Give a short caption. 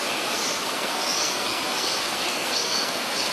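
Outdoor ambience: a steady rush like running water.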